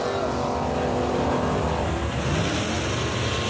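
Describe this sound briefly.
Drag-racing car engines running loud at the starting line while staging.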